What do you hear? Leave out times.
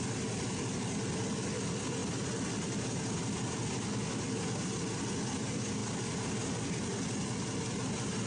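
TU7A narrow-gauge diesel locomotive's V12 diesel engine idling steadily at close range, a loud, even, low engine sound.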